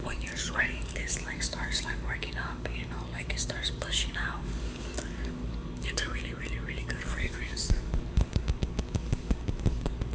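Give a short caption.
A person whispering throughout, with a few light clicks scattered among the words.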